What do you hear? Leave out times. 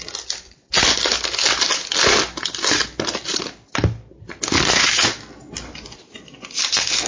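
Plastic trading-card pack wrappers being torn open and crinkled by hand, in irregular bursts with short pauses and a few sharp clicks.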